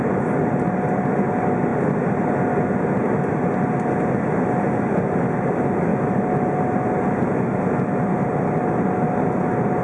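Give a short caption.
Cabin noise inside an Embraer E190 airliner descending towards landing: the steady rush of air and drone of its twin GE CF34-10E turbofan engines.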